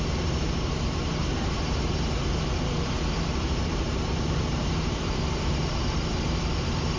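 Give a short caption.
Helicopter in flight, its engine and rotor running with a loud, unchanging drone and a few steady higher tones over it.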